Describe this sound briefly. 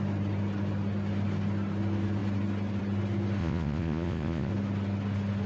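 Steady low electrical hum over a constant hiss.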